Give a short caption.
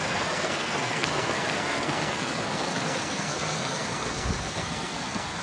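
Mountain stream rushing over rocks in small cascades.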